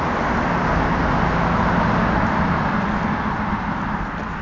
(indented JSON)
{
  "title": "Limerick City, Co. Limerick, Ireland - Walking along Condell Road",
  "date": "2014-07-18 14:35:00",
  "description": "heavy road traffic. walking on the raised footpath between the road and River Shannon. Interesting to note the difference in amplitude envelopes between vehicles approach from front or back. Faint seagulls on the left.",
  "latitude": "52.66",
  "longitude": "-8.65",
  "timezone": "Europe/Dublin"
}